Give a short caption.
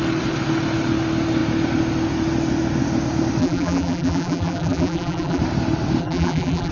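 A river motor ship's diesel engine running steadily as the ship passes close by.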